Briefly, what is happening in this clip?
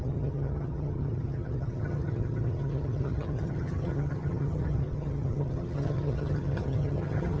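Strong thunderstorm wind gusting and buffeting, heard from inside a vehicle as a deep, uneven rumble.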